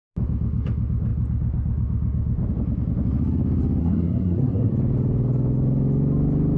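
After half a second of dead silence, the sound cuts in abruptly on a motorcycle engine running under way, a steady pulsing note. From about halfway through, its pitch climbs steadily as the bike accelerates.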